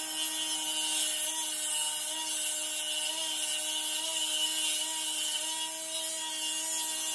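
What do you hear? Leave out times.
Electric power tool working pallet wood, its motor running at a steady pitch.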